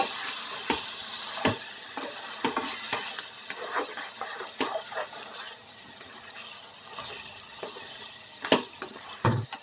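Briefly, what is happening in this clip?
Achari chicken curry sizzling and bubbling in a pan, with a spatula stirring and scraping against the pan in scattered knocks.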